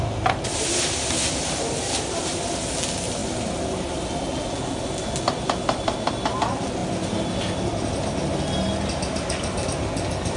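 Chilli-chicken gravy sizzling and bubbling in a hot steel wok over a gas burner, with a louder hiss for a couple of seconds as sauce is poured in near the start. Around five and a half seconds in, a quick run of about six metal clinks of the steel ladle against the wok, over a steady background rumble.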